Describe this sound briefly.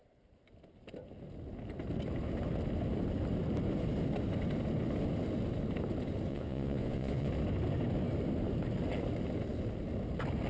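Mountain bike rolling over a rocky dirt singletrack, heard through the bike-mounted camera's microphone.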